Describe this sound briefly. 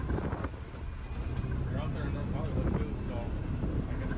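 The 1978 Crown school bus's Detroit Diesel 6-71, a naturally aspirated two-stroke diesel, running under way at road speed, heard from inside the cabin with road and wind noise. Its low drone strengthens several times.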